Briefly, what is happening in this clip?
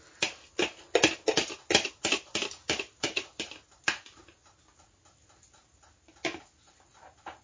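Beaten egg poured into hot oil in a frying pan.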